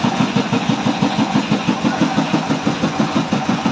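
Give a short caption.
Large diesel coach engine idling with an even rhythmic pulse, growing fainter over the stretch.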